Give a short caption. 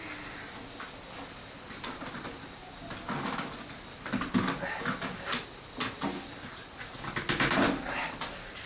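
Knocks, bumps and rubbing from a vinyl-covered wooden cabinet being forced into a very tight pressure fit.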